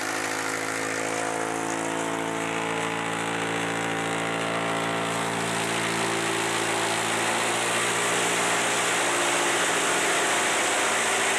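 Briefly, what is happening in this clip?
Tractor-driven silage cutter chopping green fodder: the tractor engine runs steadily under load, its pitch sagging and recovering several times as stalks are fed in, under a loud rushing hiss from the cutter and its blower.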